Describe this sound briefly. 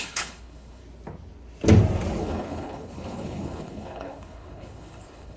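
Sliding glass balcony door being unlatched and slid open.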